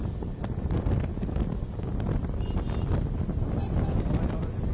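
Wind buffeting the microphone at riding speed, over a group of motorcycles running along the road.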